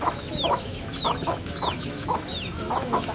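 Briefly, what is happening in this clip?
Chickens clucking.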